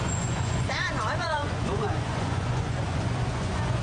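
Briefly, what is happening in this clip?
Steady low rumble of street traffic, with occasional knocks of a cleaver on a wooden chopping block and brief voices in the background.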